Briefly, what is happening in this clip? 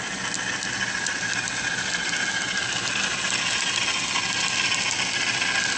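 Model freight train running along the layout track.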